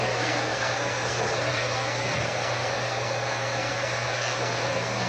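Room tone in a pause between spoken phrases: a steady low hum over an even background hiss.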